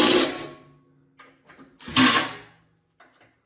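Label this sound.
impact driver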